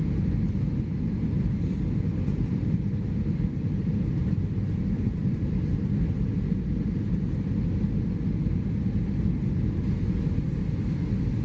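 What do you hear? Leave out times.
Steady low rumble of cabin noise inside an Airbus A320-214 in flight: its CFM56-5B engines and airflow over the fuselage, heard from a window seat near the back of the cabin.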